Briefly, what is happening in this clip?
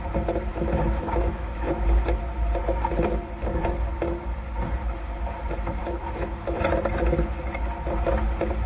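Nacra F18 catamaran sailing at speed: water rushing and slapping along the hulls, with a constant low rumble of wind buffeting the mounted camera's microphone and a faint steady hum underneath.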